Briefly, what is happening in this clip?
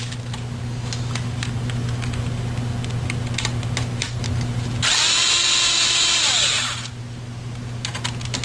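Power drill fitted with a hollow security Torx bit, backing out the four screws that hold the router's case.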